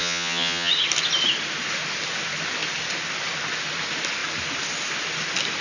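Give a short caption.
Small woodland stream running steadily over stones.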